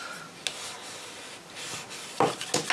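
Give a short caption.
Cardstock being handled.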